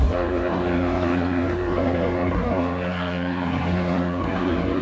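Ship's horn sounding one long, steady blast that starts about a third of a second in, over a low rumble.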